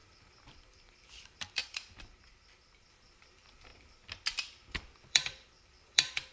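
A torque wrench tightening the rear axle nut of an electric bike: scattered metallic ratchet clicks, a few at a time, with a pause in the middle.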